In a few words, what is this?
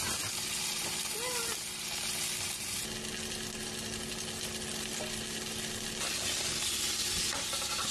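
frying steak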